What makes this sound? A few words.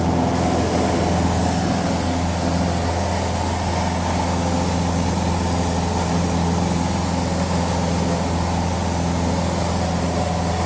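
airplane engine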